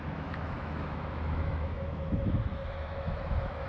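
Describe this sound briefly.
Highway traffic passing: a steady rush of tyre and engine noise.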